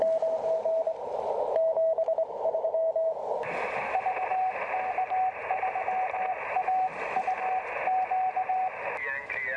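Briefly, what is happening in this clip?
Morse code (CW) signal heard through a Yaesu FT-817 HF transceiver on the 30-metre band: a keyed tone of steady pitch in dots and dashes over band hiss narrowed by the CW filter.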